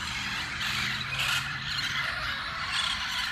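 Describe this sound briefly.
A large flock of parakeets squawking and screeching together as they gather in a roost tree: a dense, unbroken clamour of many overlapping calls.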